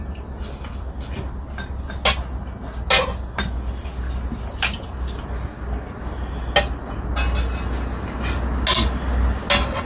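Metal tongs clinking against a pan while turning pork ribs, about seven separate sharp clinks, the loudest a quick pair near the end, over a steady low hum.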